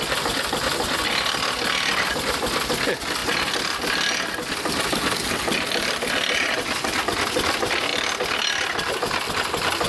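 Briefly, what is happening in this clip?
Small hopper-cooled stationary engine running steadily, belt-driving a reciprocating water pump, with a fast mechanical clatter and pumped water splashing into a barrel.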